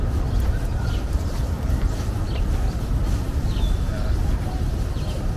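Outdoor background with a steady low rumble, typical of wind on the microphone while walking, and a few faint, short bird chirps.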